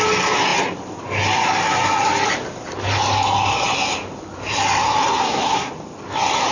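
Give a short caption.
Print carriage of a Sultanjet 512i flex printer sweeping back and forth across the banner.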